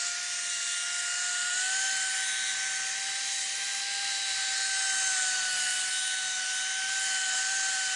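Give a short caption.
Corded electric drill spinning a sanding disc against a plastic headlight lens, a steady motor whine with the hiss of abrasive on plastic: the 800-grit sanding stage of a headlight restoration.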